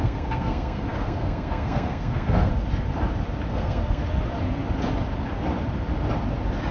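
Steady low rumble of street noise, with scattered light clicks and a faint thin steady whine.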